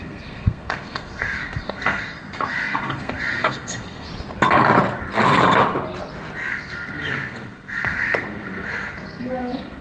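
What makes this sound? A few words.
bird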